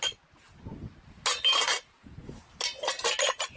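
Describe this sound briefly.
Glass bottles clinking against each other and against an enamel bucket as they are set into it: a long series of sharp, irregular clinks with short ringing.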